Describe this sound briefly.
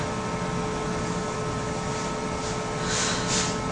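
Steady electrical mains hum with constant tones.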